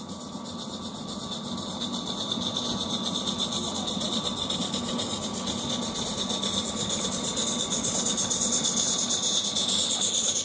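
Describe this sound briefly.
Coal-fired Roundhouse Billy live-steam garden-railway locomotive chuffing with rapid, even exhaust beats and steam hiss.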